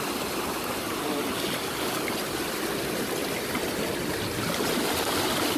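Seawater washing and trickling over rocks at the shore, a steady rush of water that swells a little near the end.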